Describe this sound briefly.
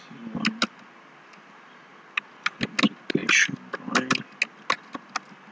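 Typing on a computer keyboard.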